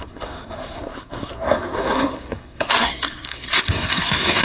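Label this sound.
toy buzzer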